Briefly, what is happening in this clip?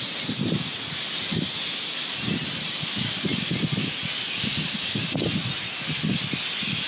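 A large flock of dark birds calling all together in a dense, continuous chorus of squeaky chirps, with irregular low thumps under it.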